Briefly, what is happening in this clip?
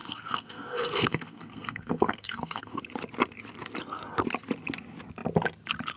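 Close-miked eating of Maltesers from spoonfuls of cold milk: the malted chocolate balls are chewed, with wet mouth sounds and many short sharp clicks and smacks.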